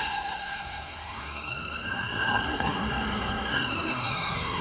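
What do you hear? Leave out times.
Fiat Ducato ambulance's siren in a slow wail: each cycle jumps up quickly, holds briefly.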